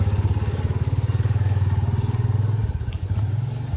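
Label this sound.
motorcycle exhaust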